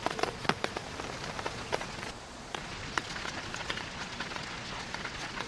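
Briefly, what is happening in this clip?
Steady rain falling on a plastic tarp shelter, many separate drop hits on the taut sheet.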